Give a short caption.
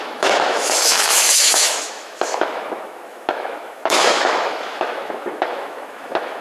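Fireworks and firecrackers going off in a continuous stream of bangs and crackling.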